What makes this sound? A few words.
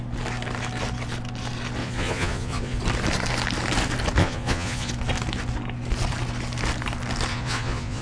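paper wrapper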